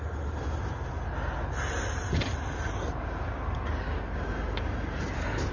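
A man breathing hard and sniffing through the nose against the burn of a Carolina Reaper pepper, with a louder noisy breath lasting about a second and a half, starting about one and a half seconds in, over a steady low rumble.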